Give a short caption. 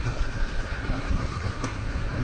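Dirt bike engine running as the motorcycle is ridden over rough grass, with wind buffeting the microphone.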